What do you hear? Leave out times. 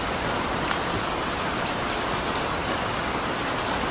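Steady rain falling.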